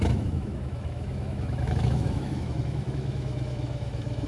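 Big custom bagger motorcycle's engine running at low speed, with brief revs just after the start and about two seconds in.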